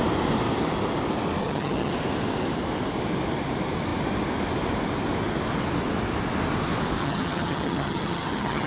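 Sea surf washing on the beach with wind buffeting the microphone: a steady rush of noise that swells a little in hiss about six and a half seconds in.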